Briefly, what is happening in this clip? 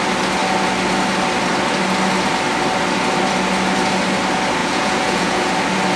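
Steady mechanical hum with an even hiss, like a fan or ventilation unit running; it holds constant with no knocks or clicks.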